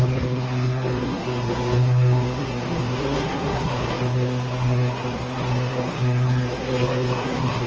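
BigDog Trooper stand-on mower running steadily while mowing tall weeds, engine and spinning deck blades together, its note swelling and easing slightly now and then under the changing load of the cut.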